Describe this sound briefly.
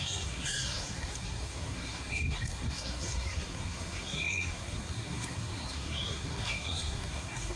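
Small birds chirping here and there in the background.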